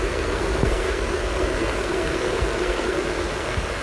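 Pet puma (cougar) purring: a steady low rumbling purr that fades near the end, with a light click about a second in.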